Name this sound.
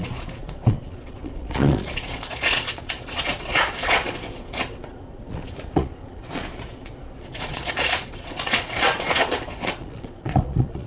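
card pack wrapper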